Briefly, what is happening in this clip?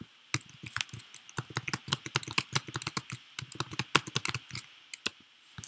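Typing on a computer keyboard.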